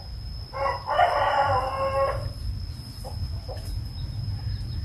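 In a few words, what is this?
rooster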